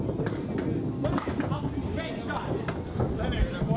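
Candlepin bowling: a small candlepin ball is released onto the lane and rolls, amid many short sharp clacks of pins and balls and a background of chattering voices.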